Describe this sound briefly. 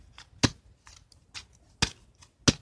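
Lined notebook paper being torn apart by hand: many sharp rips and crackles, with a few longer tearing sounds.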